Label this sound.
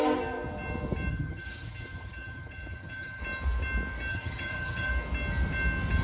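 train horn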